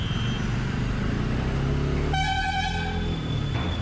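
Motorcycle engine and road rumble while riding slowly through traffic, the engine pitch rising as it picks up speed. Just past halfway a vehicle horn sounds once for about a second.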